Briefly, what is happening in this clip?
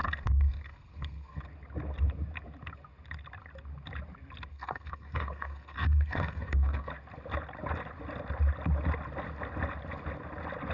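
Paddle strokes splashing and water washing along the hull of a Jackson Dynamic Duo whitewater kayak, heard from a camera on its bow, with irregular low thumps and a few sharp knocks.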